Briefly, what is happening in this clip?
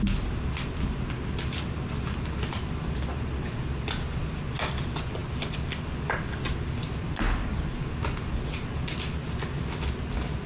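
Scattered light clicks and taps from hands working at a desk, with a handful of sharper knocks spread irregularly through.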